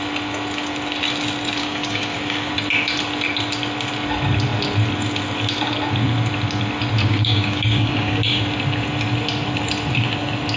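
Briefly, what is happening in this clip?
Bread frying in hot oil in an aluminium saucepan, with metal tongs clattering against the pan.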